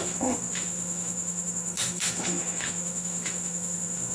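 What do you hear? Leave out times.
Click-type torque wrench clicking as connecting rod nuts are tightened to their final 24 ft-lb.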